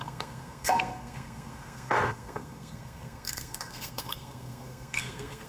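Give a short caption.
Glass bottles and a glass knocked and clinked on a table.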